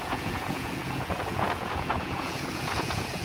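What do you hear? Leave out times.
Speedboat under way at speed: a steady engine drone mixed with the rush of water and spray from the hull and wake, and wind buffeting the microphone.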